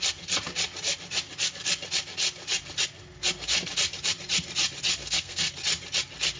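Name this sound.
grater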